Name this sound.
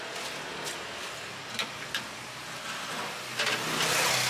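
traffic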